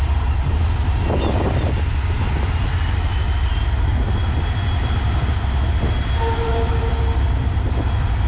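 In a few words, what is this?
diesel locomotive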